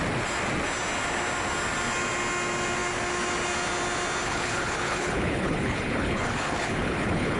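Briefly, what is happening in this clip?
Electric router running steadily at high speed, its bit cutting a circular hole through an aluminium panel.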